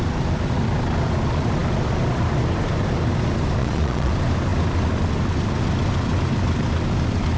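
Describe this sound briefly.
Boeing B-29 Superfortress's four Wright R-3350 radial engines running as the bomber taxis: a loud, steady, deep propeller drone that grows slightly louder as the plane comes closer.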